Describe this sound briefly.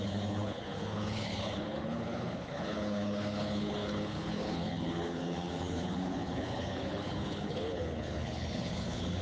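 Motor scooters riding off one after another, several small engines running at once, their notes rising as they accelerate and falling away as each one passes.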